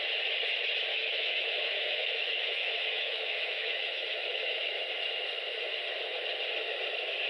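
Amtrak passenger train cars rolling past, a steady hissing rattle of wheels on rail heard through a thin-sounding webcam microphone, easing off slowly as the last car clears.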